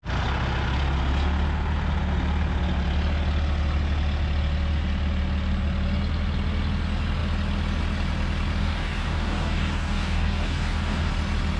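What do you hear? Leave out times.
Diesel engine of an ACE hydra mobile crane running steadily at close range while towing a stuck truck.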